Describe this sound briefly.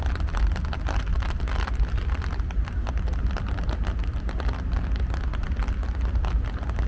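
Steady light rain pattering on wet pavement, with a constant low rumble underneath.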